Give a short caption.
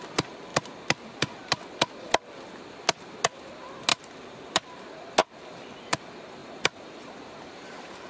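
Large broad-bladed knife chopping grilled whole pig on a chopping block.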